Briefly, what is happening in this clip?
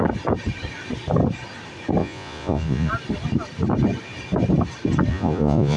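People talking over the running noise of a moving train, heard from inside the coach.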